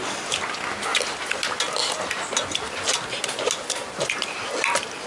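Puppies lapping and licking from a stainless steel bowl: an irregular string of quick wet clicks and smacks. Near the end, a short loud cry that slides up in pitch.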